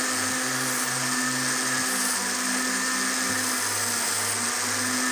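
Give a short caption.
Small electric motor running steadily, spinning a sanding disc as a piece of wood is pressed against it and sanded.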